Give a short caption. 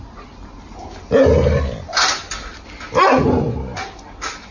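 Alaskan Malamutes barking at each other in a squabble.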